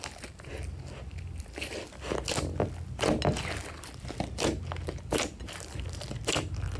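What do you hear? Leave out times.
Slime being kneaded, stretched and squeezed by hand, giving irregular sticky pops and crackles.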